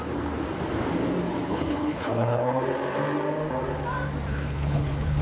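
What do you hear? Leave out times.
Exotic sports-car engines revving and driving past.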